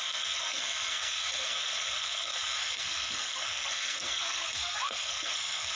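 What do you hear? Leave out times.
Diced potatoes and spice pastes sizzling steadily in hot oil in a metal kadai, stirred with a metal spatula that scrapes the pan now and then. This is the masala being fried down with the potatoes until its raw smell is gone.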